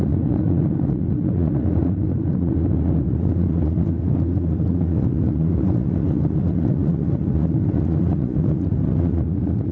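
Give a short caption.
Steady drone of a Boeing 737-800's CFM56-7B turbofan engines and rushing airflow, heard inside the cabin from a window seat over the wing, the jet climbing out after takeoff. Loud and even throughout, deepest in the low range.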